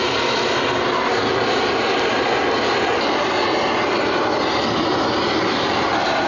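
Gas blowtorch burning steadily with a constant rushing flame, played over pork skin to singe it.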